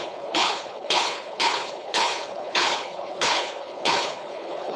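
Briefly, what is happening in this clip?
Hammer striking wood framing at the top of a pocket-door rough opening.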